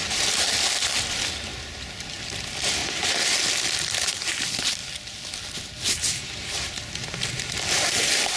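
Footsteps crunching and rustling through dry fallen oak leaves, in a few irregular bunches with quieter pauses between.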